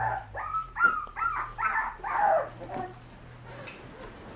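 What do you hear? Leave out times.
Several young puppies yipping and whimpering in a rapid stream of short, high calls.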